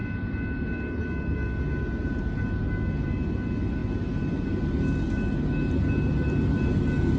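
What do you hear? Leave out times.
Grade-crossing warning bells ringing steadily, over the low rumble of a BNSF freight train's diesel locomotives, which grows louder as the train approaches.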